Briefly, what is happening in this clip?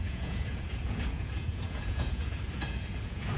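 Freight train of open gondola wagons rolling past close by: a steady low rumble of wheels on rail with a run of clicks and knocks as the wheels cross rail joints.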